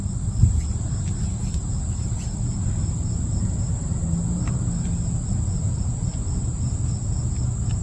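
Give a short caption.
Insects chirring steadily, a continuous high-pitched trill with a faint fast pulse in it, over a low steady rumble.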